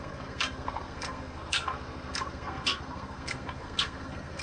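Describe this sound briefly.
Belt-driven sugarcane crusher running.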